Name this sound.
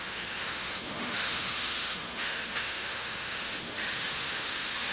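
airbrush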